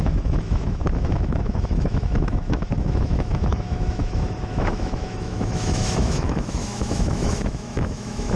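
Wind buffeting the microphone on a RIB running at speed through choppy water. Under it are the boat's engine, the hull slapping the waves with frequent knocks, and the hiss of spray.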